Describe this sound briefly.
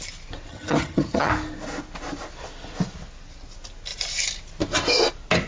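Hands working at a workbench: scattered short knocks, scrapes and light clicks as wooden pieces and screws are picked up, moved and set down.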